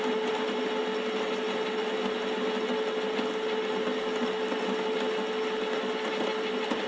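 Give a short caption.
Wug2-83A coffee grinder running, a steady motor hum with one strong mid-pitched tone that holds unchanged throughout.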